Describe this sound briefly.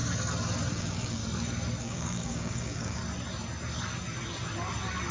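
Steady high insect drone over outdoor hiss.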